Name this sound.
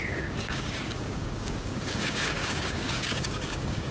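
crochet hook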